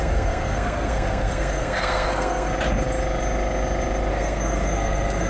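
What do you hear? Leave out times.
Vintage electric tram running with a steady hum and scattered light clinks.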